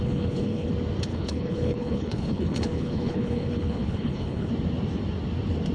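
Airbus A320 cabin noise on approach, heard from a window seat beside the wing: the steady loud rush of the engines and airflow with a steady mid-pitched hum through it. A few faint clicks come in the first half.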